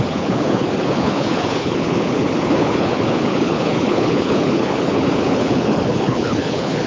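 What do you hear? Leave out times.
Steady rushing noise of wind and water.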